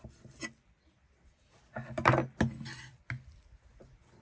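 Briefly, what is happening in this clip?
A blade chopping on wood.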